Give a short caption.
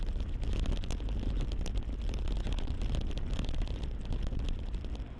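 Mountain bike ridden fast over a dirt trail, recorded on a bike-mounted action camera. Heavy wind buffeting on the microphone makes a deep rumble, with the bike rattling and clicking over bumps.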